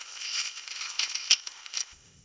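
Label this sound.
beads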